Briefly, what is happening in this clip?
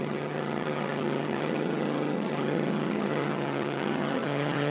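Ford 347 stroker small-block V8 running under load on an engine dyno.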